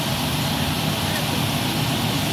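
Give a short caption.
Steady low hum of an idling vehicle engine, unchanging throughout.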